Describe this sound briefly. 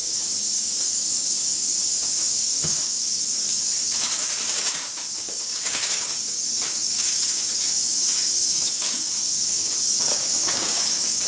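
Steady high hiss of steam venting from a flameless self-heating cooker (Eco Magic Cooker), its heat pack reacting with water to boil the ramen broth. Over it come scattered crinkles and clicks of instant-ramen soup sachets being torn open and shaken into the pot.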